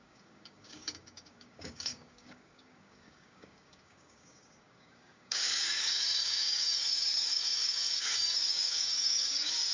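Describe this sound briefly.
Electric angle grinder cutting through a steel bar held in a bench vise.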